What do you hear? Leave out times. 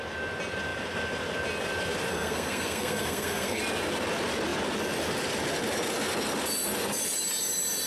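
Freight train passing over a grade crossing.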